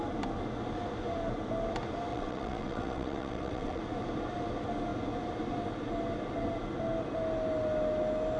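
Steady rush of airflow in a glider cockpit, with the variometer's audio tone sounding as a string of short pitched beeps and then one long held tone near the end.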